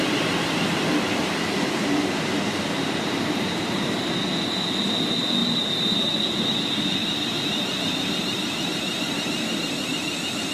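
A Class 350 Desiro electric multiple unit, two units coupled, running past along the platform with a steady rumble. A steady high whine comes in about four seconds in.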